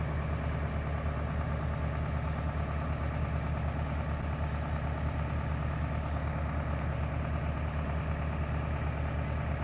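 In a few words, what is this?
tractor engine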